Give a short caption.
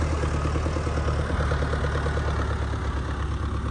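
Fiat 640 tractor's diesel engine running steadily as it pushes soil with a hydraulic front blade.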